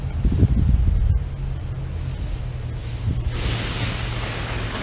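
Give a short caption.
Low, steady drone of a distant paramotor engine.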